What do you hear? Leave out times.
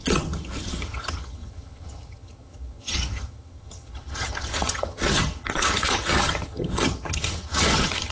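Thick slime mixed with clay and glitter being squeezed and kneaded by hand: irregular sticky squelches and crackling pops.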